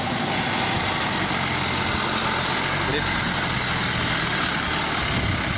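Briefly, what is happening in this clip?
Engine of a log-laden jeep-type pickup running steadily at low revs as it drives slowly past.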